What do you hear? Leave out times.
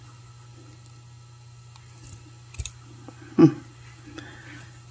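Small metal clicks of jewelry pliers working a tiny jump ring.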